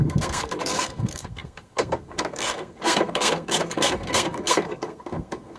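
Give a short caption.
Socket ratchet wrench clicking in runs of rapid clicks, with short pauses, as two 10 mm bolts are backed out of a quarter-window latch bracket.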